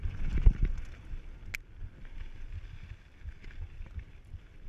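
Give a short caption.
Mountain bike riding fast down a dirt and gravel trail: tyres rolling and the frame rattling, with wind rushing past. A handful of sharp knocks stand out where the bike hits bumps.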